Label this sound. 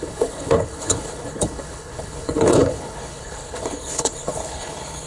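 sandwich toaster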